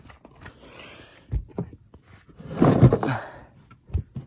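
Handling noise from a phone being set down: a few separate knocks and thumps, with a louder scuffing rub about three seconds in.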